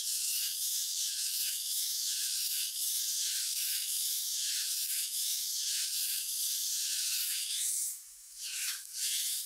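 Hand kneading and rubbing oiled skin on the back of the neck: a soft, steady rubbing hiss that drops away briefly near the end, then returns in short strokes.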